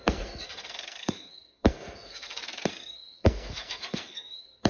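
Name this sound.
firework cake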